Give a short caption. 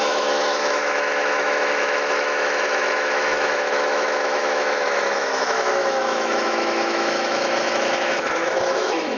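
Two-stroke twin-cylinder snowmobile engine running steadily, its coolant cooler bypassed with looped hoses so it is running hot.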